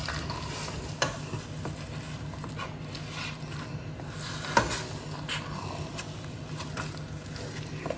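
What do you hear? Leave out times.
Wooden spatula stirring and folding thick mor kali (rice and sour-curd dough) in a stainless steel pot, with scattered soft scrapes and knocks against the pot. A low steady hum runs underneath.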